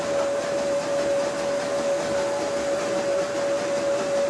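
A showman's road locomotive's generator running steadily, giving off one unwavering high whine over a constant hiss of steam and machinery.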